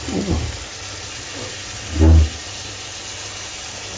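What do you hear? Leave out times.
Ground beef and vegetables sizzling gently in a frying pan, a steady faint hiss. A few brief low voice sounds break in.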